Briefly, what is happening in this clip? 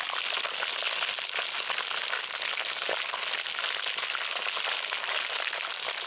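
Whole fish frying in hot oil in a pan: a steady sizzle thick with fine spitting crackles.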